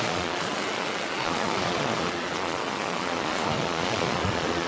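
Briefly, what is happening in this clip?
Pacific surf washing steadily against a rocky shoreline, an even rushing wash of waves.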